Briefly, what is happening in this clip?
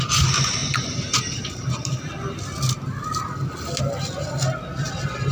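Scattered light clicks and taps of plastic toys being handled, over a low steady hum.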